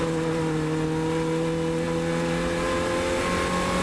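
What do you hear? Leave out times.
Caterham Supersports race car's four-cylinder engine heard from the open cockpit under full racing load, over wind and road noise.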